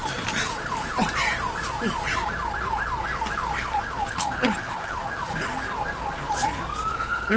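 Emergency vehicle siren in rapid yelp mode, about four falling sweeps a second, switching near the end to a slow wail that climbs in pitch.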